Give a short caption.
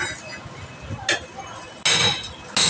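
Hammer striking a steel tyre lever wedged between a tyre and its steel wheel rim to break the tyre loose.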